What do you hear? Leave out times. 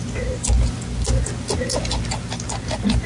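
A rabbit chewing a dandelion flower and stem: faint, quick, irregular clicks.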